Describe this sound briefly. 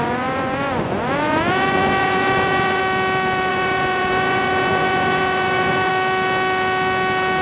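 A steady motor-like whine with many overtones over rushing wind noise.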